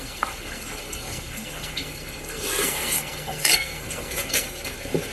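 Metal spoon scraping and clinking against a stainless steel bowl as rice is mixed with stir-fried eggplant. One sharp clink, the loudest sound, comes a little under three and a half seconds in, as the spoon is left in the bowl.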